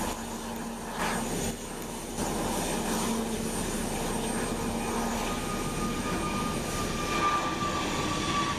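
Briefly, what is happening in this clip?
Airbus A320 jet airliner's engines running at taxi power.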